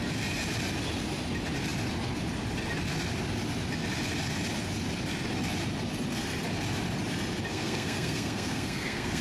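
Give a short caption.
CSX intermodal freight train passing close by, its container well cars and trailer-carrying flatcars rolling past in a steady, loud rumble of steel wheels on rail with clickety-clack over the rail joints.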